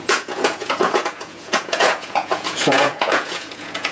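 Kitchen clatter: dishes, pans and cutlery knocked and handled on a counter, a scattered series of sharp clicks and knocks.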